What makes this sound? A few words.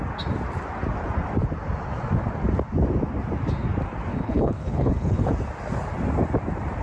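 wind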